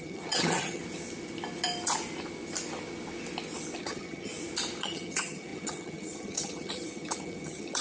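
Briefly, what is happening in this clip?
A hand scooping milk-soaked bread in a glass bowl.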